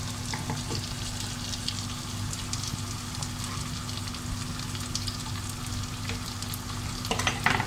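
Diced vegetables sizzling steadily in hot oil in a pressure cooker, just tipped in to fry lightly. Near the end a metal ladle stirs and scrapes them in the pan.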